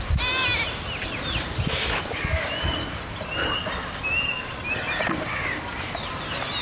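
Birds chirping with two short, high bleating animal calls, one about half a second in and one near the end. Two sharp knocks stand out, one right at the start and one about five seconds in.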